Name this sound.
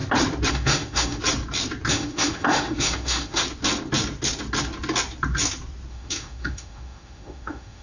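ratchet wrench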